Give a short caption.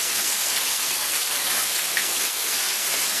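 Steady rain falling on a street and lawn: an even hiss of many small drops.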